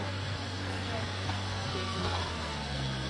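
Slow-moving vintage train, a wooden coach pushed by a small steam tank locomotive, rolling along the track: a steady low rumble and hum that shifts in pitch about halfway through.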